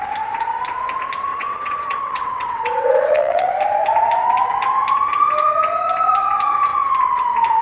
Plaza del Azulejo, Humanes de Madrid, Madrid, España - Cumpleaños Feliz en época de confinamiento Covid
Estábamos en confinamiento total por el covid-19 y el día 29 de Marzo debió ser el cumpleaños de alguien en Humanes, y desde mi balcón grabé una música de Cumpleaños Feliz que sonaba a lo lejos. Mas tarde se escuchan aplausos y la sirena de coches de policías con megáfonos felicitando a alguien por su cumpleaños. Lo cierto es que son paisajes que jamás pensamos que sucederían pero me alegra ver esa manera tan bonita de animarnos. ¡Cumpleaños Feliz!
Grabadora Zoom h1n.